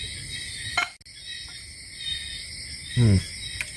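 Night chorus of crickets and other insects, a steady high-pitched shrilling, with one brief click about a second in and a man's short 'uhm' near the end.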